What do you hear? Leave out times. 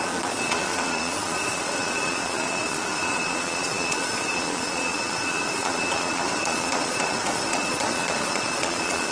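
Steady machine hum with a high whine, overlaid with frequent light clicks and taps from hand-tool work on a guillotine paper cutter's knife.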